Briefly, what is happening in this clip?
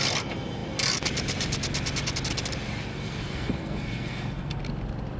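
Metal clicks and clinks of hand tools working at a Honda Civic's lower control arm ball joint.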